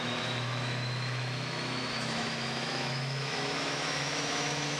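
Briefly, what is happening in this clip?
Turbo-diesel pickup truck pulling the sled at full power.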